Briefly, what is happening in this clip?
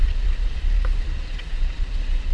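Muddy floodwater rushing down a rain-swollen woodland creek, under a low rumble of wind on the microphone.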